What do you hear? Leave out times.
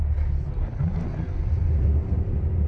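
Modified V8 of a VE Commodore SS wagon, heard from the cabin: a steady low rumble at part throttle.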